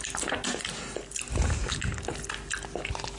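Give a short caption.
Close-miked mouth sounds of licking thick coconut yogurt off a finger: a dense, irregular stream of wet smacks, sucks and lip clicks.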